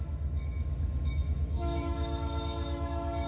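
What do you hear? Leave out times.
Norfolk Southern diesel locomotive's air horn sounding the grade-crossing signal: two long blasts, a short one and a final long one, as the train approaches the crossing. A steady low rumble runs underneath.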